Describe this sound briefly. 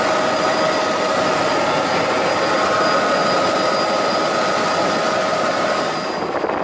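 Turbine helicopter running: a steady turbine whine over rotor noise.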